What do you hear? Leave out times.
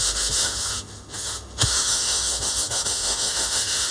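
A cloth rubbing briskly back and forth over a painted paper sheet, buffing in a homemade Vaseline-and-alcohol sealant, as a rapid swishing rasp.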